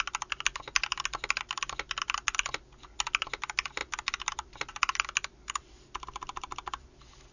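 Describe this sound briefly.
Continuous fast typing on a KBD75 mechanical keyboard fitted with lubed Gateron Red linear switches: a dense stream of keystroke clacks.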